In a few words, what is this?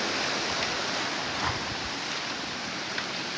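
ocean waves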